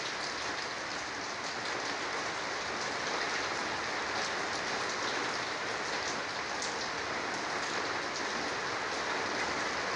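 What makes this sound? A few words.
rain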